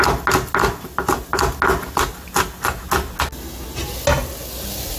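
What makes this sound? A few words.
knife chopping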